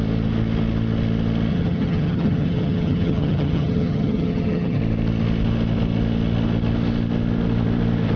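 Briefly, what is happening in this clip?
The three-cylinder engine of a Benelli TnT 1130 Cafe Racer running steadily at road speed, heard from the rider's position.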